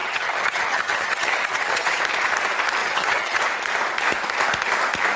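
Studio audience applauding: many hands clapping steadily.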